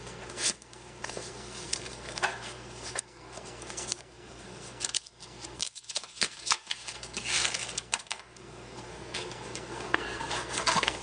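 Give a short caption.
Plastic shrink wrap being torn and peeled off a trading card box, crackling and crinkling in quick irregular bursts, mixed with sharp clicks and taps as the box is handled.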